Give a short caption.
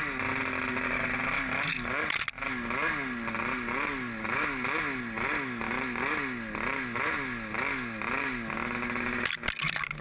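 Snowmobile engine running hard through deep powder snow, its pitch rising and falling in quick surges as the throttle is worked, with a few steadier stretches. Several sharp knocks cut through it.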